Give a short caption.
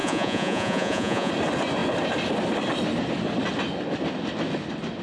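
Freight train of covered hopper cars rolling past on the rails, steel wheels clicking over the track.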